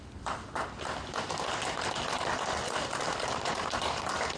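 A small group of people clapping: a few scattered claps about half a second in, building into steady applause.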